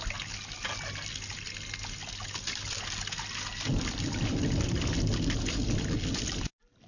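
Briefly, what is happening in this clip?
Water trickling and pouring, in several short shots.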